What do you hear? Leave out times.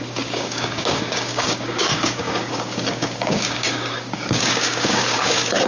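Clear plastic wrap being torn and crinkled off a cardboard box by hand, with irregular crackles and knocks as the cardboard flaps are pulled open.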